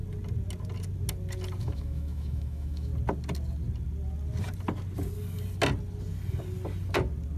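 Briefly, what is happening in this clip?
Scattered light plastic clicks and taps as an HP OfficeJet 7612 printhead and its ink tubes are handled and lifted out of the print carriage, over a steady low hum.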